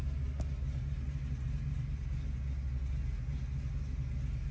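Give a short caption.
Ford Boss 302 V8 idling steadily, heard from inside the car's cabin, with a few light clicks over it.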